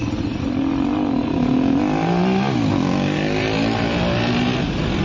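Motorcycles and cars driving past close by, several engines overlapping, their pitch rising and falling as each one passes, over steady road noise.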